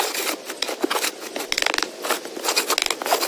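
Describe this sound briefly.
A wooden board scraped across a bed of sand to level it, in a series of irregular scraping strokes with short pauses.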